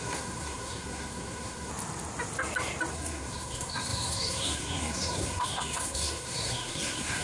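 Chickens clucking softly, with two quick runs of three short clucks about two and a half and five and a half seconds in, over a faint low hum.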